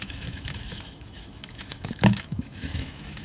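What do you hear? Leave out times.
A utility-knife blade shaving thin curls off a bar of soap with a crumbly, textured coating.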